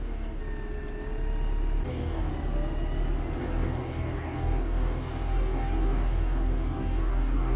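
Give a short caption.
Diesel farm tractor engines running and revving under load, the Deutz-Fahr Agroplus 85 with its front loader levelling and compacting a corn silage heap and the New Holland TN70DA tipping a trailer of chopped corn.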